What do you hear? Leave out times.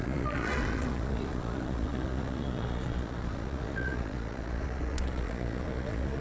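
A steady low rumble of vehicle and traffic noise, with indistinct voices in the background and a few sharp clicks.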